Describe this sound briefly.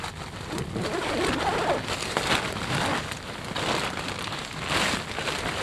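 Bedroll fabric and dry leaf litter rustling and crinkling in uneven strokes as a person shifts around and settles into a bedroll on the ground.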